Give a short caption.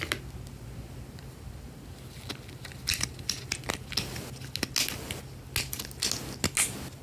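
Soft modelling clay being pulled apart, squeezed and pressed together by hand, giving sharp sticky crackles and tearing clicks.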